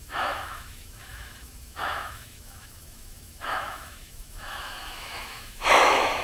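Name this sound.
breathing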